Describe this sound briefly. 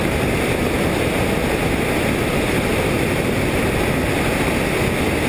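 Helicopter in flight: a steady, even rush of engine and rotor noise mixed with wind.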